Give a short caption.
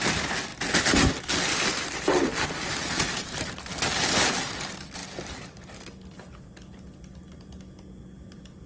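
Tissue paper crinkling and rustling in a cardboard shoebox as a pair of sneakers is unwrapped.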